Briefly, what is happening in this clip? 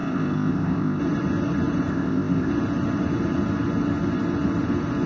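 EOGB Sapphire oil-fired boiler's pressure-jet burner and fan running steadily, a constant hum with a strong low tone. The burner is firing at a reduced pump-pressure step while its combustion is being tuned.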